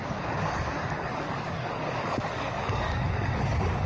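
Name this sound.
wind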